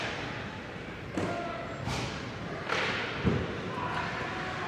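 Ice hockey play echoing in an indoor rink: about four sharp knocks and thuds from sticks and puck over the hiss of skates on the ice, with distant shouting voices.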